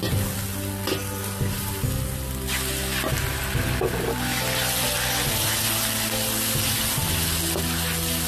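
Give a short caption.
Chopped chilies and garlic sizzling in hot oil in a wok, with a metal spatula scraping and clicking against the wok as the food is stir-fried.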